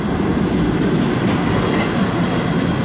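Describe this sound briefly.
R68A subway train pulling out of the station and heading into the tunnel.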